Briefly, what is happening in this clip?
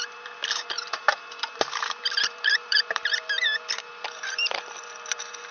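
A plastic straw and ice clicking and knocking in a clear plastic tumbler as iced coffee is mixed and stirred, in irregular clicks throughout. High wavering chirps and a steady hum run underneath.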